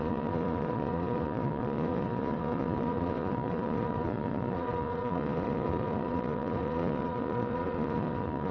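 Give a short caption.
Yamaha 20 hp outboard motor running flat out on a racing boat.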